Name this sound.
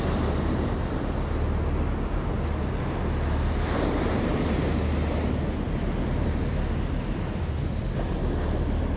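ocean surf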